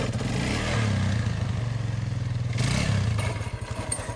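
Sport ATV engine revving hard as the quad lifts onto its back wheels, with a louder, rattly surge near the three-second mark. It then drops back to a pulsing idle near the end.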